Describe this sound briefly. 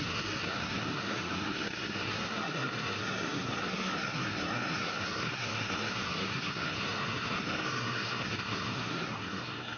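Motorcycle riding at road speed, around 80 to 100 km/h.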